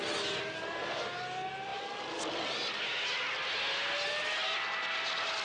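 The film's bird-attack soundtrack played backwards: a loud, steady din of thunderous wing-flapping and gull cries, with several drawn-out tones slowly rising in pitch.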